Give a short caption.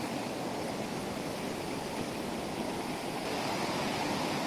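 Rushing creek water pouring over rocks and small cascades: a steady, even rush.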